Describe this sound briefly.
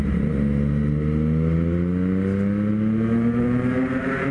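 Triumph 765 cc three-cylinder motorcycle engine accelerating hard.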